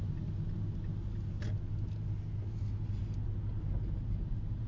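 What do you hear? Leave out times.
Car driving on city streets, heard from inside the cabin: a steady low rumble of engine and tyres on the road, with a few light clicks a little way in.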